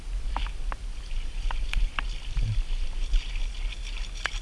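Outdoor sound on a small fishing boat: a low, fluctuating rumble of wind on the microphone and water against the hull, with scattered light clicks and ticks.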